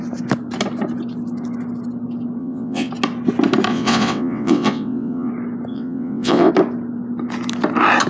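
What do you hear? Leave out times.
Stiff clear plastic blister packaging being handled, giving bursts of crackling rustles and clicks.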